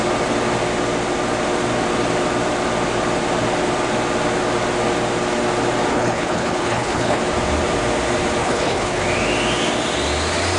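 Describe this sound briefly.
Stock R56 Mini Cooper running on a chassis dynamometer, heard as a steady fan-like rush with several steady hums.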